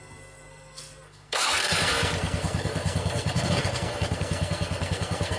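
Honda Revo FI's single-cylinder four-stroke engine starting about one and a half seconds in, then idling with an even, rapid beat and a rough crackling rattle, 'kemrecek, krecek krecek'. The mechanic puts the rattle down to a worn starter one-way clutch (sentrik) or its rollers on the engine's left side.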